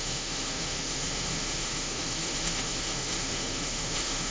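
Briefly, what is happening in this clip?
Chopped onion, red pepper and garlic sizzling steadily in olive oil in a stainless steel pot on medium-high heat.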